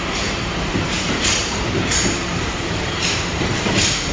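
Tokyo Metro 02 series subway train standing at an underground platform, its equipment humming steadily, with several short hisses.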